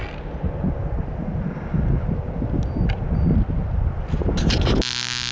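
Wind buffeting an outdoor microphone, an irregular low rumble. About five seconds in, a steady electrical-sounding hum comes in.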